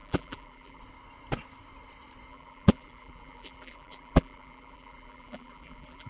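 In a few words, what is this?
skewer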